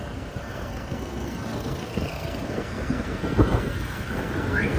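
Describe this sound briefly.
Motorbike riding through city traffic: engine and road rumble with wind on the microphone.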